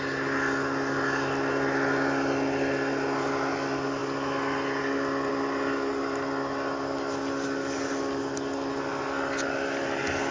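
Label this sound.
motorboat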